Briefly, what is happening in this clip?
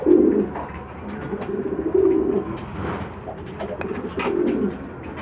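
Domestic pigeons cooing over and over, low and continuous. A few short bursts of wing-flapping and splashing come from birds bathing in a water basin.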